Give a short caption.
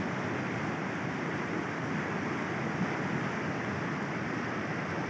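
Fast-flowing floodwater rushing in a steady, unbroken wash of turbulent water noise.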